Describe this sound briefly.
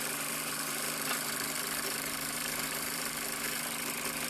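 Bowman M135 toy steam engine running steadily at speed: an even hiss of steam over a fast mechanical rattle.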